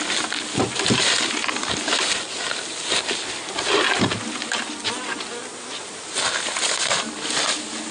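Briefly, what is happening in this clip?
Honeybees buzzing around the open hives, with rustling, scraping and a few sharp knocks and clatters as wooden hive boxes and gear are handled and moved about.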